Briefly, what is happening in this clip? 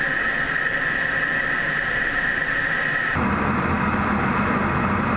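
Steady jet engine and airflow noise inside an F-16D Fighting Falcon's cockpit.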